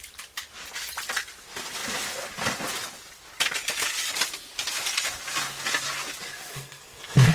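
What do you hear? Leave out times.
Rustling fabric and light clattering of a collapsible camp chair's pole frame being pulled out and unfolded.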